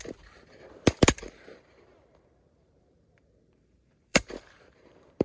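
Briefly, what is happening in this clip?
Shotgun blasts at ducks.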